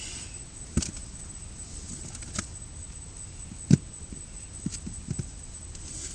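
A few soft knocks and bumps from people shifting in bedding, the loudest about three and a half seconds in, with faint rustling, over a steady hiss.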